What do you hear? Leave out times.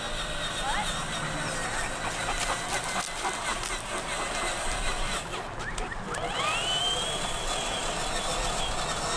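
Electric motor and gear drivetrain of a Traxxas TRX-4 scale crawler whining as it drives over grass and dirt, the pitch rising and falling with the throttle.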